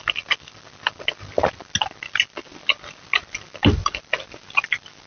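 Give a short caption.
Close-miked chewing and mouth sounds of someone eating mini meatballs in egg broth, with many irregular sharp clicks and a few soft thumps.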